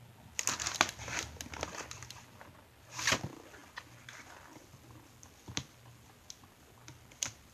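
Scissors cutting into a doll's box packaging: faint, scattered crinkling and clicking of plastic and cardboard, with a louder rustle about three seconds in.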